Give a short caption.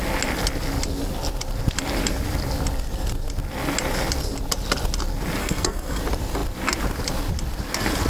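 A bicycle rolling along a wet concrete footpath, heard from a camera mounted on it: a steady low rumble of tyre and wind noise, with many sharp clicks and knocks from the bike and its mount jolting over the paving.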